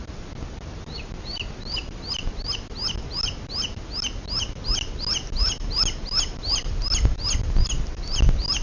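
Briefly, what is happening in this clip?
Booted eagle calling.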